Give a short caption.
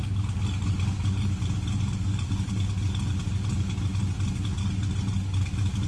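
GM LS V8 engine swapped into a 1956 Chevrolet Bel Air, idling steadily.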